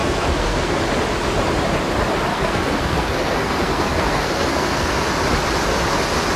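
Steady, even rush of water running over rocks in a small creek.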